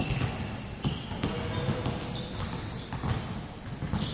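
Several basketballs being dribbled and bounced on an indoor court at once: an irregular patter of thumps, with now and then a short high squeak of sneakers on the floor.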